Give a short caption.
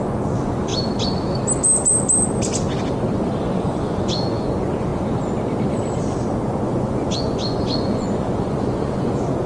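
Birds chirping and calling in a spring meadow-and-woodland soundscape: many short, high calls scattered throughout.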